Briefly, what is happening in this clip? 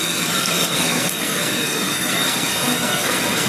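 Metalworking machinery running with a steady noise and a thin high whine, broken by edit cuts into separate stretches. In the last stretch there is a run of sharp metallic clicks and clatter.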